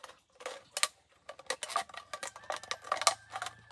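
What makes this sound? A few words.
rooster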